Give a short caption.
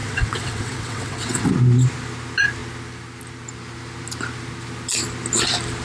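Close-up mouth sounds of a man chewing crunchy fried pork rinds, with scattered crisp crunches and clicks.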